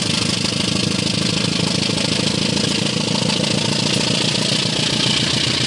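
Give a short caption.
KAI CC 201 diesel-electric locomotive pulling a passenger train away from the station under power.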